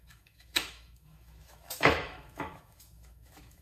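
Tarot cards being handled and laid down: a few sharp slaps and snaps, the loudest about two seconds in.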